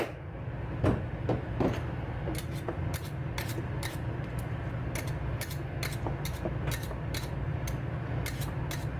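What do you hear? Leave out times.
Kitchen knife peeling a potato by hand.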